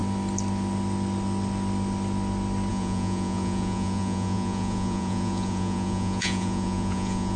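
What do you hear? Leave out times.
A steady low electrical hum.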